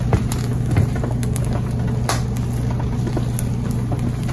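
Wooden spoon and metal spatula stirring hot, steaming rice in a pan: scattered light scrapes and clicks, with one sharper knock a little over two seconds in, over a steady low hum.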